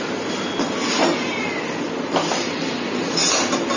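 Spatula stirring and scraping dry flattened rice (poha) and boondi around a metal kadhai, with a few louder scrapes and clinks against the pan, as the chivda is dry-roasted on a low flame until crisp.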